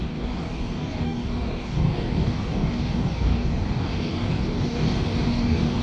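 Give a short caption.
A 700 series 'Rail Star' Shinkansen train rolling into the platform, its rumble and rushing air growing steadily louder as it draws alongside.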